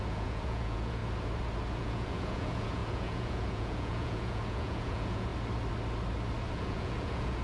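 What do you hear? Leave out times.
Cessna 152's four-cylinder Lycoming engine running steadily in flight with airflow noise, heard from inside the cockpit as an even drone.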